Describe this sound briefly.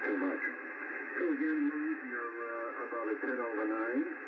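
A radio amateur's single-sideband voice signal on the 21 MHz band, received and demodulated by a software-defined radio. It is continuous talking heard through a narrow audio passband with no bass and no treble, so it sounds thin and radio-like over a steady hiss of band noise.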